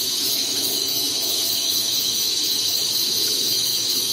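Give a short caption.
Night insect chorus of crickets and other insects, with several steady high-pitched trills running together.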